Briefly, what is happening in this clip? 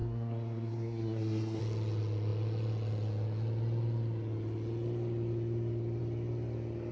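Engines of a wheeled log skidder and a log-laden truck running steadily under load as the skidder tows the truck up a steep dirt slope.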